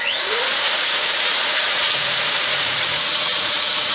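A motor-driven machine starting up with a quick rising whine, then running steadily with an even airy hiss.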